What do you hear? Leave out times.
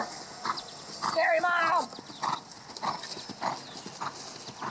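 Hoofbeats of a cantering bay mare on grass.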